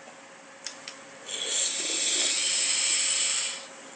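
A single click, then a steady hiss lasting a little over two seconds as a long hit is drawn through an e-cigarette tank, the air pulled through the coil and wick as it fires.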